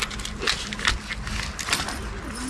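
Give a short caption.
Plastic-mesh crab-pot bait cage being closed and tied with line by hand: scattered light clicks and rustles of plastic and string, about a dozen irregular ticks.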